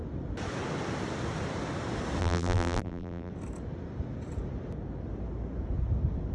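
Wind buffeting the microphone over the wash of sea surf below. A louder rushing hiss starts about half a second in, lasts about two and a half seconds and cuts off abruptly.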